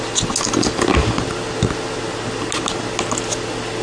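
Scattered key taps on a computer keyboard, a few quick ones then single clicks, with a duller knock just after a second in.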